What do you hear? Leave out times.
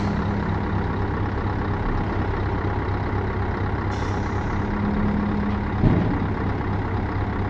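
Scania 164 G tipper truck's V8 diesel engine running steadily while the dump body is raised hydraulically.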